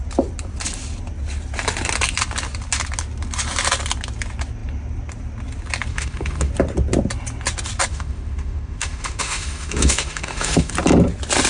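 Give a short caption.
Small plastic bags of diamond-painting beads crinkling and rustling as they are handled and opened, in uneven bursts. A few sharp knocks on the desk stand out.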